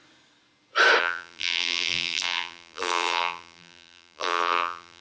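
A woman's forceful breaths through the mouth, kept in time with a flowing yoga sequence: four sharp exhalations about a second and a half apart, each quickly fading, with a longer, softer inhale about one and a half seconds in.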